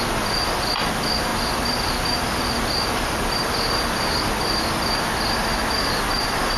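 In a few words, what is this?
train horn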